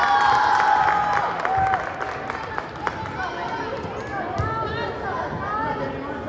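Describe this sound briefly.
Volleyball play in a gymnasium hall: the ball struck and hitting the floor, with players calling out and spectators shouting and cheering, all with the hall's echo.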